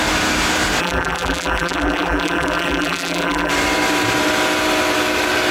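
Ecovacs Deebot N79 robot vacuum running: a steady motor hum with a faint, even whine.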